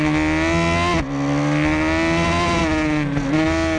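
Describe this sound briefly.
Race motorcycle engine heard onboard at full racing pace, its note climbing under acceleration and falling as the bike slows for corners, in several long rises and falls.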